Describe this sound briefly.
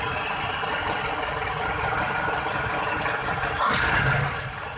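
Toyota Kijang's carbureted petrol engine idling steadily.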